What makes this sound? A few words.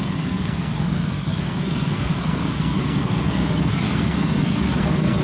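ambient noise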